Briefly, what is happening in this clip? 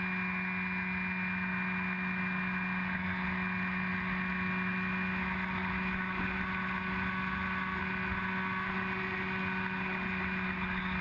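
Brushless electric motor and propeller of a Skywalker 1680 FPV plane running steadily in flight, heard through its onboard GoPro as a loud, even drone.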